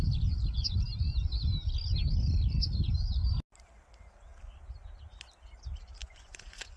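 Small songbirds chirping and singing in a dense, varied chorus over a loud low rumbling noise. About three seconds in, it cuts off abruptly to a much quieter stretch with only faint background noise and a few soft clicks.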